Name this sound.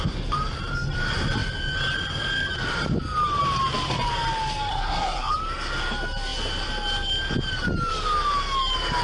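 police siren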